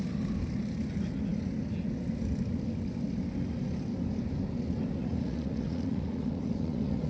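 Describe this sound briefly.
Karts with Briggs & Stratton LO206 four-stroke single-cylinder engines running on track.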